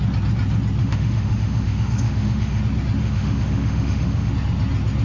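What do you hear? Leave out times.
Engine of an open vintage hot rod running steadily at low speed, a deep even sound, as the car creeps slowly into a shop.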